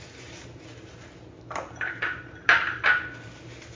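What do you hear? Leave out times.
Peeled garlic cloves and a paper towel clinking and knocking against small ceramic and stainless-steel bowls as the cloves are wiped dry and dropped into the steel bowl.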